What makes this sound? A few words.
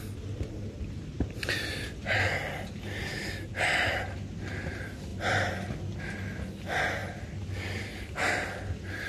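breathing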